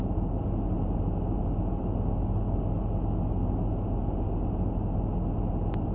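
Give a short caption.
A semi truck's diesel engine running steadily, heard from inside the cab.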